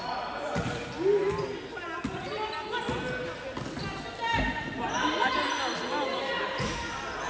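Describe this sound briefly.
A basketball being dribbled and bouncing on a gym's hard floor during play, the bounces echoing in a large hall.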